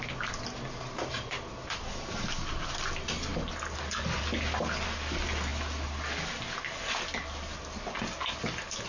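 Gloved hands kneading chunks of raw meat in a tomato marinade in a stainless steel bowl: irregular wet squelches and small clicks.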